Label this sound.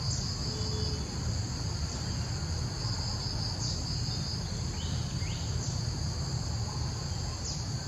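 insects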